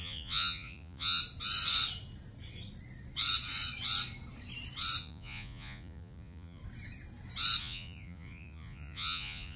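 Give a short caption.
Lorikeets screeching.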